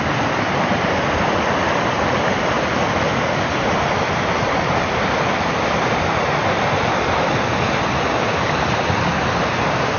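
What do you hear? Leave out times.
Shallow brook water rushing steadily over rocks and along shelves of ice, with small falls upstream.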